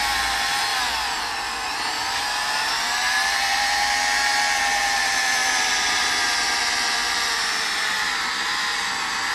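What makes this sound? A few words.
polisher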